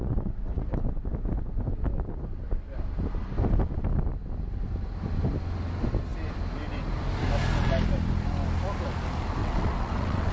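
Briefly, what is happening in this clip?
Ride in an auto-rickshaw.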